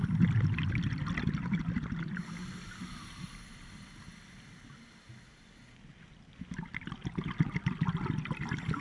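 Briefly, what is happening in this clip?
Scuba diver's exhaled air bubbling and burbling underwater in long stretches.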